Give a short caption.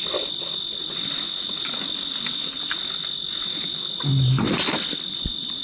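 Night insects calling in one steady, unbroken high-pitched trill.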